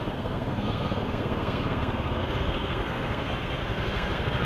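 Steady street traffic noise, with motorcycle engines running on the road.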